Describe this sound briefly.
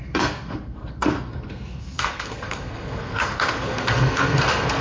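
Drift trike rolling and skidding on a smooth floor.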